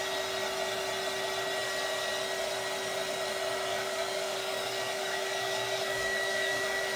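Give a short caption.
Handheld craft heat tool blowing hot air steadily, a rush of air with a steady motor whine, drying texture paste on a paper page.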